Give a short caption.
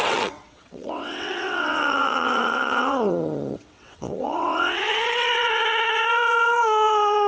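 A cat's two long, drawn-out meows.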